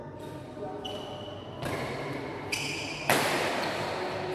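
Badminton rally: a series of sharp racket strikes on the shuttlecock, the loudest about three seconds in, with short high squeaks of shoes on the court floor.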